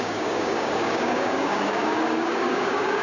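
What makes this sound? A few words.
lathe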